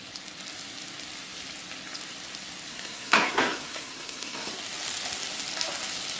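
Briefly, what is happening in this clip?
Freshly added sliced onions sizzling in hot coconut oil in a non-stick pot while a wooden spatula stirs them. A steady frying hiss runs under occasional sharp knocks.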